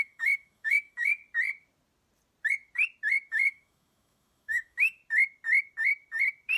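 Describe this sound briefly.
Cockatiel singing.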